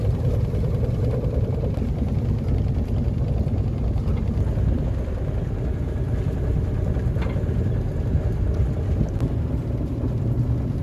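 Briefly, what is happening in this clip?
A sailboat's inboard engine running steadily under way, a low, even drone.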